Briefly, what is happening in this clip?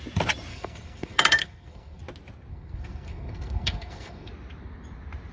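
Someone climbing out of a car: clicks and rattles of the door and handling noise.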